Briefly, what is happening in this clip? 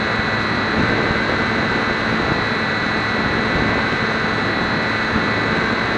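HobbyZone Champ micro RC plane's small electric motor and propeller, recorded from on board in flight: a steady, unchanging whine over a constant rush of air.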